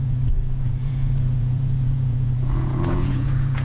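Steady, loud low electrical hum, like mains hum picked up by the sound system, running without a break. A faint voice is heard briefly about three seconds in.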